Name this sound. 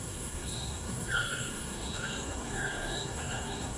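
toucan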